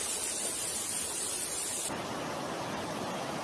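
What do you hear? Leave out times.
Fast-flowing floodwater rushing through a street: a steady, even rushing noise.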